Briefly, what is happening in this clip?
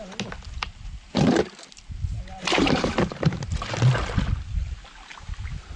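Water splashing and sloshing in several short bursts, with handling of a plastic bucket and its lid.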